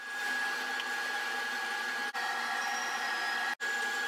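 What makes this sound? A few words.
table saw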